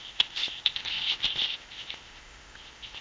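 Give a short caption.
Kitten moving about right at the camera.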